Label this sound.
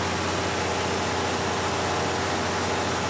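diesel generator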